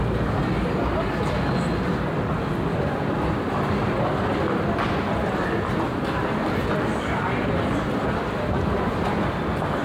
essen - essen, deiter, bell play
Eine weitere, lange Aufnahme des Glockenspiels an einem milden, windigem Frühsommertag um 12Uhr miitags.
Another recording of the bell play at 12o clock on a mild windy early summer day.
Projekt - Stadtklang//: Hörorte - topographic field recordings and social ambiences